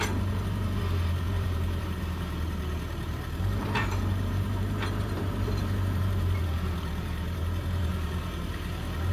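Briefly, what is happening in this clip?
Hydraulic excavator's diesel engine running steadily.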